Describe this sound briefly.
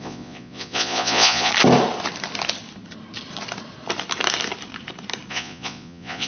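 Thin plastic packaging crinkling in the hands as a blind bag is unwrapped.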